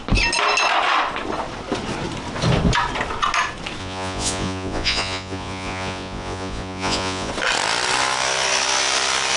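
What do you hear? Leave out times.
Scattered knocks and rubbing as bulky furniture is handled.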